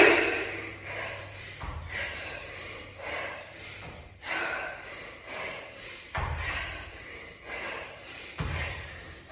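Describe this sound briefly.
A person breathing hard and fast while exercising.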